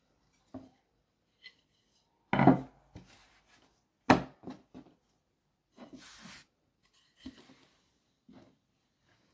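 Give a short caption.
Wooden rolling pin working dough on a floured wooden board: scattered sharp wooden knocks and thumps.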